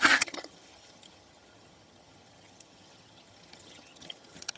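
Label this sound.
fish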